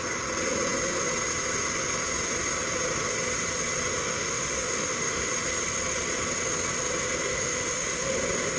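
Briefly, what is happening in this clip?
Steady industrial machinery drone with a constant high whine, under the hiss of a TIG welding arc on a steel pipe.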